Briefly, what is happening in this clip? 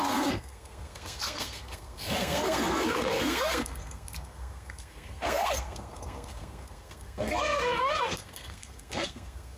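A zip pulled open or shut in four separate strokes, each a short rasp whose pitch rises and falls with the speed of the pull.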